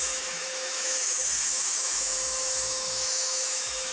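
Handheld snow machine running: the fan motor's steady whine over loud rushing air as it blows snow-fluid foam out of its nozzle. Near the end the button is released and the whine falls in pitch as the motor spins down.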